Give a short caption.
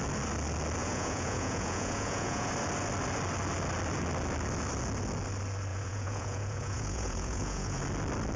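Honda Integra Type R driving, heard from a camera mounted on the outside of the car body: a steady mix of low engine hum with road and air noise, with no sharp events.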